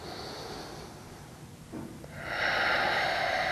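A man's slow, deliberate deep breath, taken while holding a yoga pose: a faint breath about half a second in, then a longer, louder breath from about two and a half seconds in.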